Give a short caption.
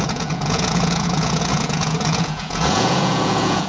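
Turbocharged LS V8 of a stripped-down C6 Corvette running at low speed as the car creeps forward under light throttle.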